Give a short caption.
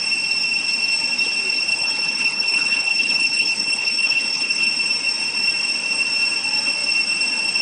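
Steady, unbroken high-pitched drone of insects, most likely cicadas or crickets, holding one pitch throughout.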